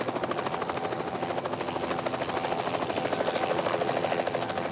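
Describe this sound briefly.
Light helicopter flying, its rotor blades giving a steady, rapid chop.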